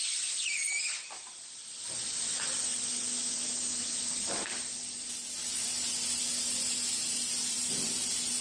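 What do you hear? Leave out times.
Hot air welding machine blowing hot air from its welding nozzle, a steady high hiss.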